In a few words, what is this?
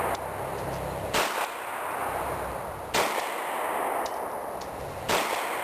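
pistol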